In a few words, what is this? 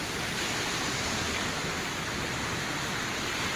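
wind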